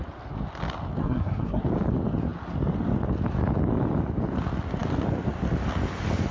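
Wind buffeting the microphone over the rumble of skateboard wheels rolling fast on asphalt down a hill; the noise grows louder about half a second in as speed builds.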